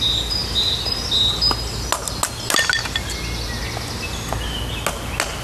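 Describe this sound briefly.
Dry kindling being snapped and split by hand: scattered sharp cracks.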